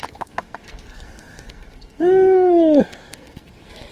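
A small bass being landed on rod and reel: quick irregular clicks and light splashing as the fish is brought in. A little after two seconds in comes a single pitched vocal call, about a second long, that dips in pitch as it ends; it is the loudest sound.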